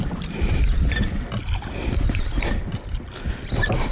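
Wind rumbling on the microphone and water sloshing around a small outrigger boat at sea, with scattered short knocks and clicks.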